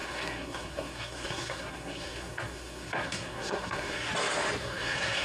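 Clay being worked by hand on a potter's wheel: scattered soft knocks and scrapes over a steady low hum, with a short, loud rushing noise about four seconds in.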